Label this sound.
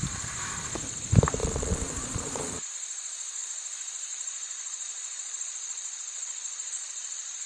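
insects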